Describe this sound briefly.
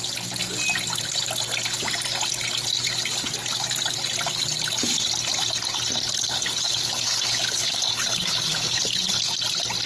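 Steady trickle and lap of water in a turtle pond.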